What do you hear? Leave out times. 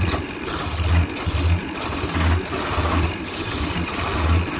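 Wood lathe running while a hand-held turning tool cuts the spinning end of a turned wooden vessel, a steady scraping cut with many short sharp catches and an uneven low rumble that comes and goes.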